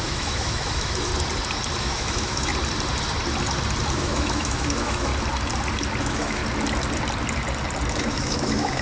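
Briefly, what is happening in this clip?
Garden hose running water into a sewer cleanout pipe, a steady pouring trickle as the sewer line is filled for a water leak test.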